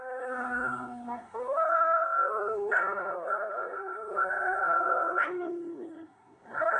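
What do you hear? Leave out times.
Two Scottish terriers howling together at sirens: long, overlapping, wavering howls that break off and start again, with short yips between them. Under them runs a long, steady, slowly falling lower tone.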